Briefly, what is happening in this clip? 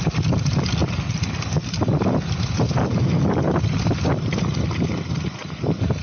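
Pivot Phoenix carbon downhill mountain bike rolling fast down a gravel track. Wind buffets the action-camera microphone as a heavy rumble, with tyres crunching on gravel and the bike rattling and knocking over bumps.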